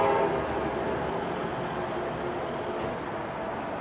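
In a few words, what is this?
train horn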